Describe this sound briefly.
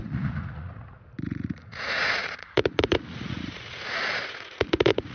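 A 368-shot consumer firework cake firing a barrage: sharp launch pops and low booms, with shells bursting overhead into a crackling hiss of falling stars.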